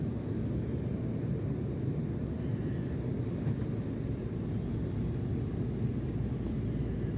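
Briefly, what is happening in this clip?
Steady cabin noise of a jet airliner in flight, heard from inside the cabin: an even, low drone of the engines and rushing air.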